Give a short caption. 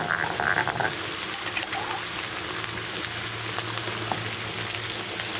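Catfish pieces sizzling in a hot wok, a steady frying hiss.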